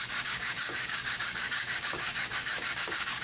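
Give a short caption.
A diamond hone rubbed in quick back-and-forth strokes along the edge of a carbon-steel card scraper, taking the burr off the edge. It rasps in two bouts.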